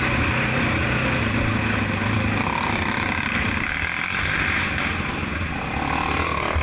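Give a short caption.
Racing ATV engine running off-road, revving up and down as the throttle comes on and off.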